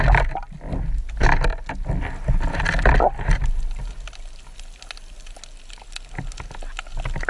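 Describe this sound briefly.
Water sloshing and gurgling against a camera's underwater housing, with irregular knocks and clicks.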